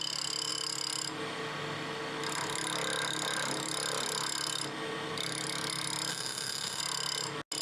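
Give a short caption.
Wood lathe running while a gouge cuts a letter-opener blank turned on an off-centre axis. The tool strikes only the high side of each turn, giving a hissing, ringing cut over the lathe's steady hum. The cutting noise stops and restarts several times as the tool is lifted from the wood.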